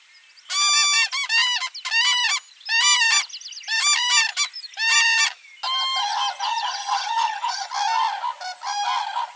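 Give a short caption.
Birds calling.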